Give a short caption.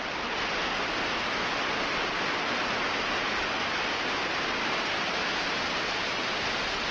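Mountain river rushing over rocks in rapids.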